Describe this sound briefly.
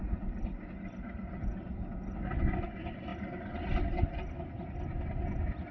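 Twin ALCO WDM3A diesel locomotives, 16-cylinder engines, working hard to haul an express up a gradient. The engines chug steadily and grow louder as the train approaches.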